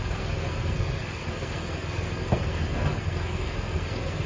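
An engine idling steadily, with a faint knock about two and a half seconds in.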